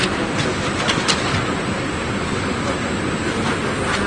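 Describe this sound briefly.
Players' shouts and a few thuds of a football being kicked on artificial turf inside an inflatable sports dome.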